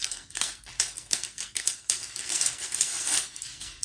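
Plastic packaging being handled and opened: a dense run of sharp clicks and crinkly rustles, busiest about two and a half to three and a half seconds in.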